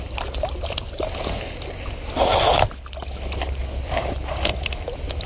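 Low rumble and handling noise from a body-worn camera on the move, with scattered small clicks. About two and a half seconds in, a brief rustle ends in one sharp knock, the loudest sound.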